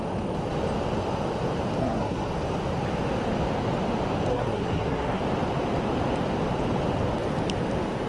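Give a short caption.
Ocean surf breaking on a sandy beach: a loud, steady rush of noise, heaviest in the low end, with little rise and fall.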